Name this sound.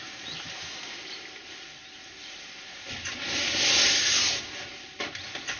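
hiss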